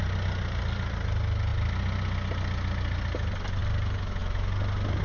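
Land Rover Discovery's 300Tdi turbodiesel engine running at low revs, a faint steady low hum, as the truck crawls slowly through deep ruts.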